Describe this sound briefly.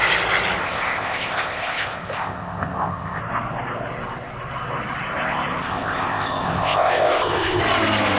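Hawker Fury's piston engine and propeller in flight, passing over several times.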